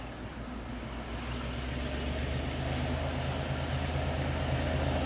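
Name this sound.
freight train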